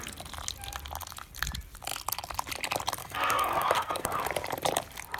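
Wet squelching and small clicks of tomato puree being poured and stirred into boiled potato and carrot pieces in a steel bowl. A louder rasping noise runs from about three seconds in until near the end.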